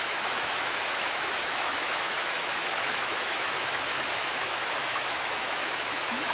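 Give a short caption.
River water rushing over rocks in shallow rapids.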